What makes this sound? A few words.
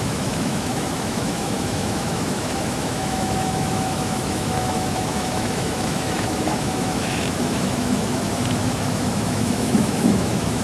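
background noise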